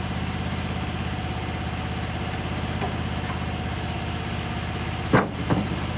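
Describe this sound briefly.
Small gasoline engine on a homemade band sawmill idling steadily. A few sharp knocks sound over it.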